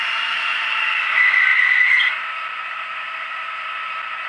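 Diesel engine sound from the ESU LokSound micro V3.5 decoder in a KATO N-scale DR VT18 diesel train, played through its tiny speaker: a thin, hissy running sound with no bass. About a second and a half in a high squeal sounds for about a second, then the sound goes on a little quieter and steady.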